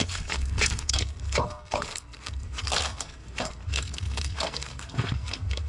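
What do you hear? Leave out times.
Cooked blue crabs and sauce being tipped from a metal pot into a steel bowl of corn and potatoes: a run of irregular clicks, knocks and clatters as shells hit the metal and each other, over a steady low rumble.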